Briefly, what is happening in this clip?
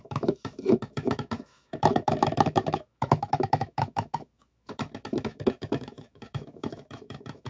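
Paper cups handled by hand: scraped, rubbed and tapped, the stacked cups slid apart.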